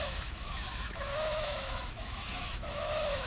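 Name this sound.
goose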